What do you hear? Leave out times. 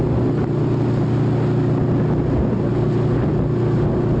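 Boat engine running steadily under way.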